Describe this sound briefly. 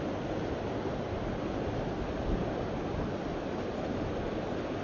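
Mountain river running steadily over rocks and rapids, with wind buffeting the microphone in low gusts. A few sharp clicks stand out.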